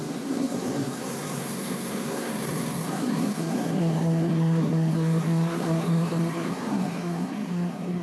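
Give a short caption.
ScotRail Class 170 Turbostar diesel multiple unit's engines idling at the platform.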